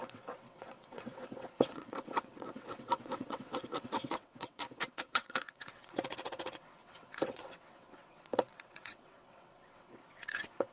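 Oil filter cutter being worked around a sheet-metal oil filter can, a run of small metallic ticks and clicks that speeds up into fast, even clicking, then scraping and knocks as the cut can is pulled off its base plate and the parts are handled. A short scrape comes again near the end.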